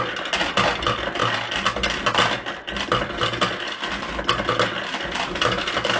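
'Bully for You' fruit machine clattering, a dense run of mechanical clicks and rattles.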